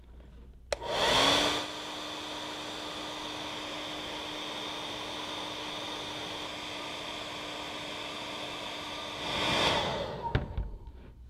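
Handheld hair dryer switched on with a click about a second in, its motor whine rising as it spins up, then running steadily with a rushing air noise for about eight seconds. It is switched off near the end, and the whine falls as the motor winds down.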